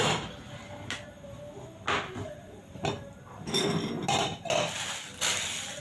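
Dishes and cutlery clinking and knocking on a kitchen counter as food is served, a run of separate sharp knocks, with a brief rustle about five seconds in.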